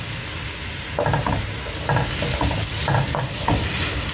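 A wooden spoon stirring chopped onions, tomatoes and chillies in a wok of melting butter and oil, scraping the pan in short repeated strokes from about a second in, over a steady sizzle.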